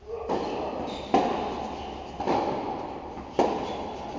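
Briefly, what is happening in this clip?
Tennis ball being hit by rackets and bouncing on an indoor hard court.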